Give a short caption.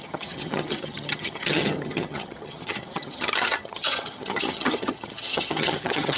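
Irregular knocking and clattering.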